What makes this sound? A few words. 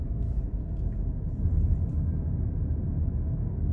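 car interior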